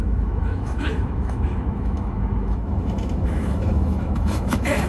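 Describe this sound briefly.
Scraping, rubbing and clicking from handling a self-heating bento box and pulling out its heating string.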